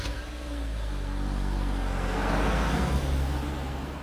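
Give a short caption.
A car driving past.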